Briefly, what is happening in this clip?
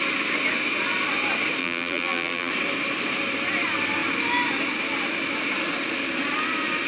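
Cotton candy machine running with a steady motor whir as sugar is spun into floss and wound onto a stick.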